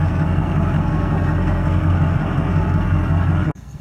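2004 Ford F250's engine idling steadily, heard from inside the cab. About three and a half seconds in it cuts off suddenly, leaving only a faint hum.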